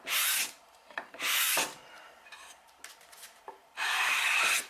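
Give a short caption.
Wooden bridle joint being hand-sanded with a small sanding block.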